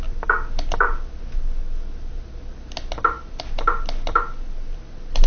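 Computer mouse clicking quickly, about ten short clicks in small clusters, as chess pieces are moved in a fast online game under severe time pressure.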